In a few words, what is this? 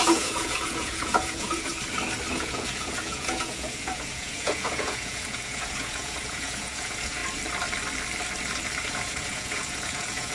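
frying pan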